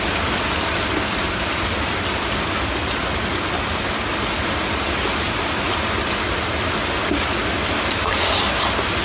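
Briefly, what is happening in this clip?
Steady hiss of background noise.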